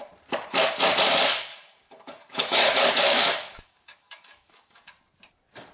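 Handheld power drill run in two bursts of about a second each, fastening hardware on an aluminium beam of a sawmill frame being assembled, followed by light metallic clicks and taps from bolts and nuts being fitted by hand.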